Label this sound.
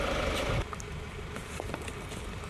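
van engine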